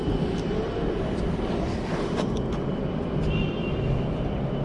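Steady city street traffic noise, a dense low rumble of passing vehicles, with a low engine hum coming in about two-thirds of the way through.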